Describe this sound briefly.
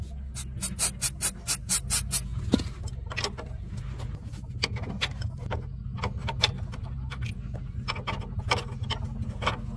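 Metal wrench and tools clinking and clicking against bolts on a light truck's underside, in scattered sharp knocks.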